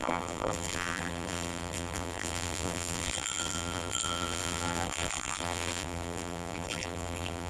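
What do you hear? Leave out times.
Cocktail glassware clinking and knocking in scattered taps.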